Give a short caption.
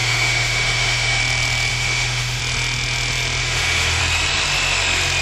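Corded jigsaw cutting a vinyl floor plank, its motor running with a steady high whine.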